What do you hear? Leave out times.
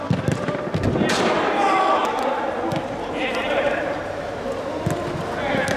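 Players calling and shouting to each other during an indoor football game, with the sharp thuds of the ball being kicked.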